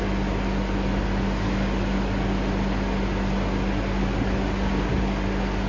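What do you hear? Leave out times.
Steady machine hum with a low drone and an even hiss, unchanging throughout.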